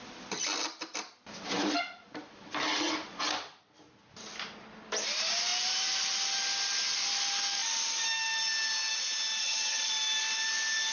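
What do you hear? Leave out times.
Cordless drill driving screws into a pine frame in several short bursts, with knocks and clatter between them.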